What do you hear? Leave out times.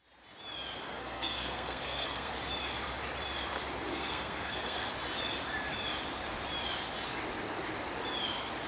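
Small songbirds chirping and calling.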